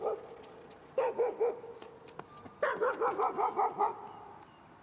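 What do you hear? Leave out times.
A dog barking in three quick runs of barks, one straight after another, with short gaps between the runs.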